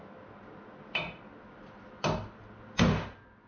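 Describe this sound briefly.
Hammer blows on a metal drift, driving a part that is stuck fast out of the frame of an old arbor press: two lighter taps.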